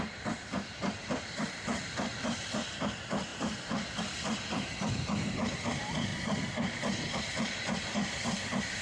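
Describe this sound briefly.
SR Q class 0-6-0 steam locomotive working a train.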